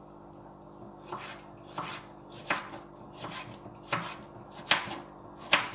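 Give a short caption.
Kitchen knife slicing a tomato on a wooden cutting board.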